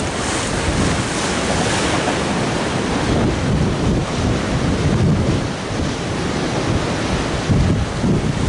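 Strong wind buffeting the microphone over a choppy sea, with waves breaking and washing in surges that swell about half a second in and again near the end.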